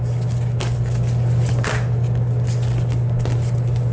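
A deck of cards being shuffled by hand, with three short sharp snaps of the cards, the loudest about two seconds in. A steady low hum runs underneath.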